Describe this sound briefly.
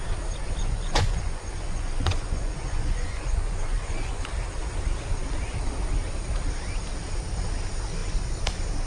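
Steady chorus of insects trilling, with a low rumble underneath and a few sharp clicks here and there.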